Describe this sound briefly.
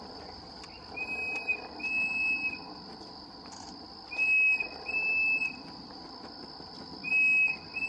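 Pavonine cuckoo singing clear whistled notes.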